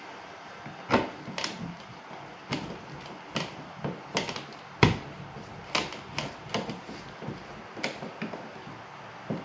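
Screwdriver fastening the screw of a receptacle cover plate: irregular sharp clicks and taps, about a dozen over several seconds, as the tip and screw knock against the plate.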